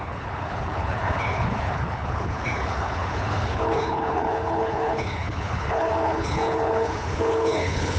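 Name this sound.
train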